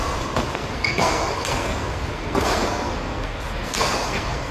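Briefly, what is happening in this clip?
Badminton rackets striking a shuttlecock in a fast doubles rally.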